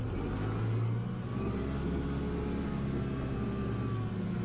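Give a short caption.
Compact tractor's engine running under load as the front loader's hydraulics are worked from the joystick, heard from inside the cab.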